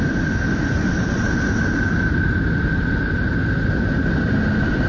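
Sonified radio and magnetic-field emissions presented as recorded from Neptune: a steady, dense rushing rumble with a thin whistle held at one pitch throughout.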